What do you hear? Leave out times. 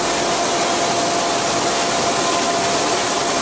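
Steady running noise of copper rod casting-and-rolling line machinery.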